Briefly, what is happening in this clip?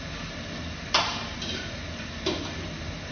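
Steady hiss of a working commercial kitchen, with sharp metal clanks of pots and utensils.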